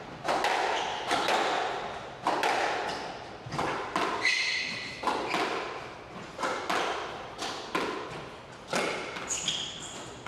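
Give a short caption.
Squash rally.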